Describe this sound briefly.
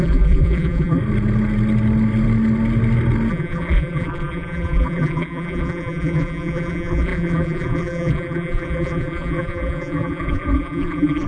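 Knobby mountain-bike tyres humming on tarmac at downhill speed, with wind rumbling on the camera microphone.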